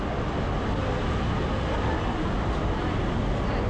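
Steady city street noise: road traffic running alongside the pavement, with faint voices of passers-by mixed in.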